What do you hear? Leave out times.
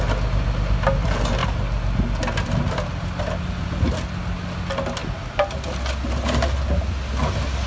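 Dump truck's diesel engine running steadily.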